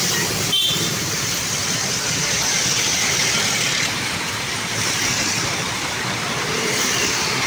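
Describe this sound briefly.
Busy city street traffic: cars and motorcycles running past, a steady mix of engine and tyre noise.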